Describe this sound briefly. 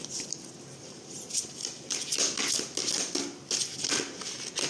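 A deck of oracle cards being shuffled by hand.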